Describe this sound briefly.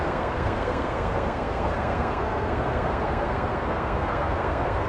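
Steady rumbling vehicle noise outdoors, even in level throughout, with no distinct passes, horns or clanks.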